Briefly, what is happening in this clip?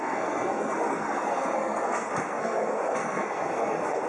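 EF65 electric locomotive and its long train of container flatcars passing close at speed.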